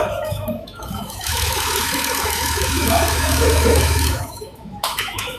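JACK automatic pattern sewing machine running, its needle head stitching along a plastic template with a steady hum and hiss. The sound drops away briefly about four seconds in, then a sharp click follows.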